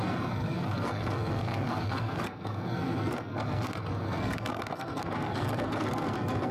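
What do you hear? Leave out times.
Riding noise from a camera on a bicycle going downhill on a leaf-covered forest dirt trail: loud wind rush over the microphone and rumble of the tyres, with frequent small knocks from the bumpy trail.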